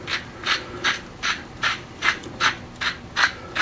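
Hand salt grinder being twisted to grind sea salt over steaks, a steady run of short, scratchy grinding strokes at about three a second.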